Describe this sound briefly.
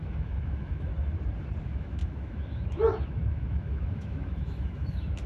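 Short animal calls, about seven of them at irregular intervals, over a steady low rumble.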